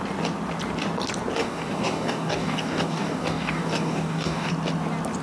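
Chewing a mouthful of kimchi and spicy fire noodles: irregular wet clicks and crunches, a few a second, over a faint steady low hum.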